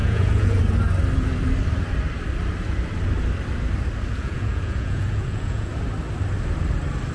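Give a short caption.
Road traffic: cars, motorbikes and auto-rickshaws driving past, a steady low rumble of engines and tyres.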